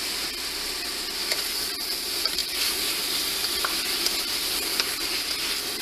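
Diced chicken breast sizzling in a stainless steel pan as it is stirred with a utensil, with a few light clicks of the utensil against the pan.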